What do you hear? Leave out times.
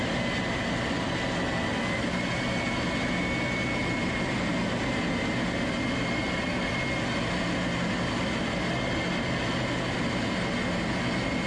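Steady in-flight noise of an aircraft heard from a camera mounted on its outside: a constant rush of engine and airflow with a low hum, and a high whine that wavers slightly in pitch.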